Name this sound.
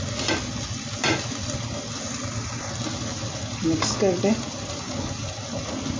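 boiling water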